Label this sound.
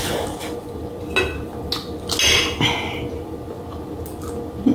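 fork on plate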